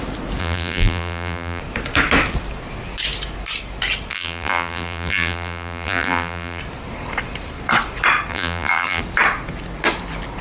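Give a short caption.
Metal spoon scraping and clinking against a stainless steel mixing bowl while a soft tofu filling is stirred, in irregular strokes.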